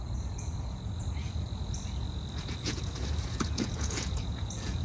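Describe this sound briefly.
Honeybees humming around an opened hive, under a steady high insect trill, with scattered faint clicks.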